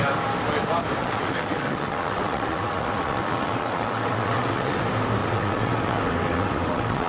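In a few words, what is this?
boat engine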